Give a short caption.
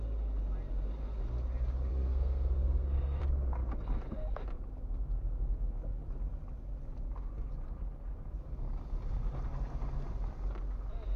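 Car engine and tyre noise heard from inside the cabin as the car pulls away and drives slowly over a rough, potholed road.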